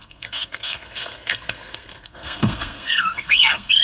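A cloth wiping a glass craft mat clean: soft rubbing with scattered light clicks, a knock about two and a half seconds in, then a run of short high squeaks as it drags over the glass.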